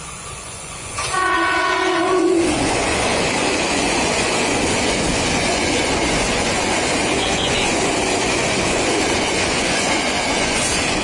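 A KRL Commuter Line electric train sounds its horn once for about a second as it approaches, then passes close by at speed with a loud, steady rush of wheels on rail and running gear.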